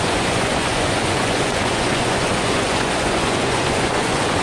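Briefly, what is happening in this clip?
Steady rain falling, an even hiss with no breaks or thunder.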